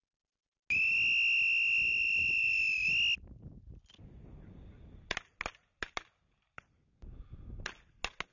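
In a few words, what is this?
shotgun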